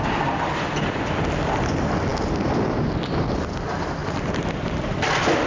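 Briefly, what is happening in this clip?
Hurricane-force wind and driving rain beating against a building, heard from behind a window.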